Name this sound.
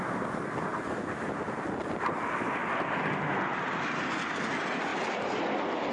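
jet aircraft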